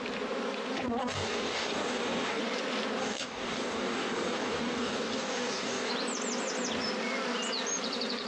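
Honeybees buzzing steadily in a thick hum around an open nucleus hive as its frames are worked, with a brief knock about half a second in.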